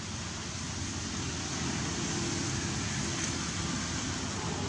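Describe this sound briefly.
Steady rumbling background noise, heaviest in the low range.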